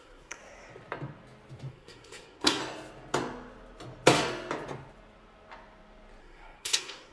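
Metal side panel of a slushie machine being fitted back over the condenser: a series of sharp knocks and rattles as it is pushed into place, the loudest about four seconds in, with one more knock near the end as the thumb screws are done up.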